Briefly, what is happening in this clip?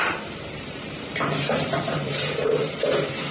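Kitchen clatter of a metal cooking pot and utensils.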